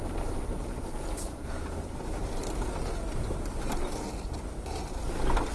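Off-road vehicle driving slowly over a rough dirt trail: a steady low engine and road rumble with a few short knocks and rattles, the loudest about five and a half seconds in.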